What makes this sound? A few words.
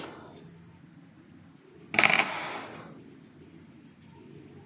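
dough cutter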